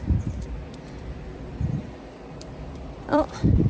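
Three dull low thumps of footsteps and handling of a hand-held phone while a dog is walked through a metal stile on a dirt path; the last, near the end, is the loudest.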